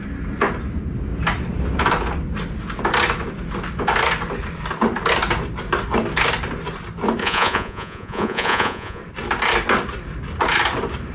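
Socket ratchet clicking in short back-and-forth strokes, a little under two a second, as a tight, rusty engine-shroud bolt is worked loose a bit at a time with penetrating oil; the bolt keeps binding up.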